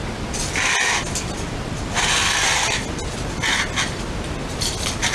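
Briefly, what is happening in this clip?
Retractable metal tape measure being handled and pulled out against the wall: a rubbing scrape.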